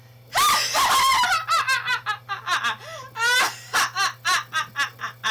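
A person laughing hard: a long run of quick, loud bursts of laughter starting about half a second in, over a steady low hum.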